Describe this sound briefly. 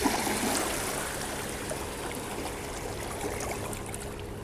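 Small waves lapping and washing onto a sandy lake shore, swelling and easing off in slow surges.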